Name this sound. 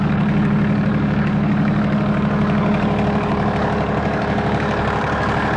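tractor engine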